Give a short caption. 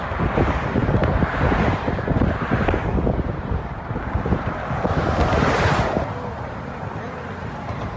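Road traffic on the Golden Gate Bridge: a continuous rush of cars and trucks passing close by in the lanes beside the sidewalk, with a deep rumble.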